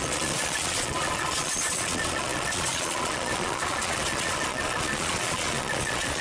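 Ww class steam tank locomotive hauling a train, heard from a carriage behind it: a steady, unbroken mix of locomotive and running noise. Heavy wind and rain buffet the microphone over it.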